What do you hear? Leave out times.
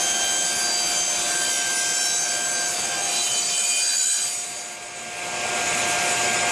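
Table saw running a 1/8-inch dado-set blade, cutting spline slots through the mitered corners of a wooden tray held in a spline jig: a steady, loud whine.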